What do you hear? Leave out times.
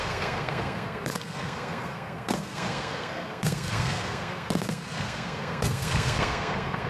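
Aerial firework shells bursting in a continuous barrage.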